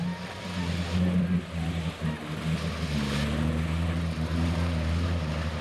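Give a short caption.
Jeep Wrangler engine revving up and down under load as it churns through deep mud, with the tires splashing and throwing mud and water.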